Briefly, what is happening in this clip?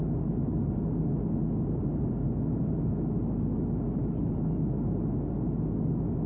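Airbus A330-200 heard from inside the cabin in flight.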